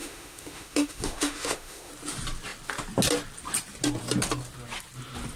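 Footsteps crunching and scuffing over rubble and broken boards on a littered floor, heard as irregular clicks and knocks.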